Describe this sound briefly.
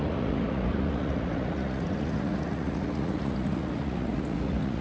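Steady background rumble with a low, even hum, like city or large-building ambience while walking; nothing stands out from it.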